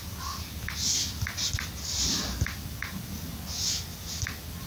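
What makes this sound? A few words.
keyboard clicks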